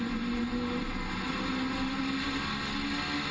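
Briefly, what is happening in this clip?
Rally car engine driven hard on a special stage.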